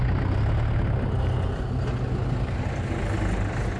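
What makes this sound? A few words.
diesel engine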